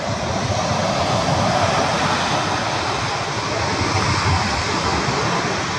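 Small surf breaking and washing up a sandy beach in a steady wash, swelling slightly about half a second in, with low wind rumble on the microphone.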